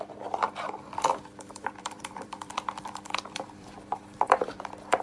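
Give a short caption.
Clear plastic box tapping, clattering and scraping on a wooden tabletop as a budgie pushes and tips it with its beak and body.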